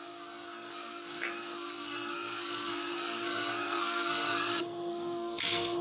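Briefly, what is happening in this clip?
Workshop dust extractor running with a steady hum. There are a few knocks on the router table.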